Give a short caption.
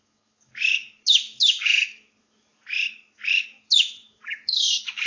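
Asian pied starling (jalak suren) singing loudly.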